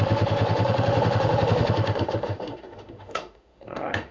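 Vintage Anker RZ sewing machine stitching a straight seam through four layers of denim: a rapid, even clatter of needle strokes that slows and stops just under two and a half seconds in. Two sharp clicks follow.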